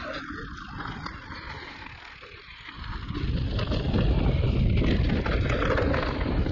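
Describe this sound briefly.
Giant Reign E+ electric mountain bike riding down a rough enduro trail: tyres rumbling over the ground and the bike rattling.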